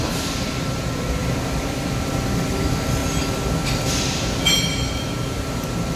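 TIG welding arc on stainless steel plate, a steady hiss and buzz with a faint constant whine, and a brief metallic clink about four and a half seconds in.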